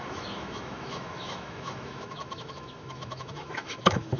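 Pencil drawing on a wooden lure blank, a few light scratching strokes. Two or three sharp knocks about four seconds in.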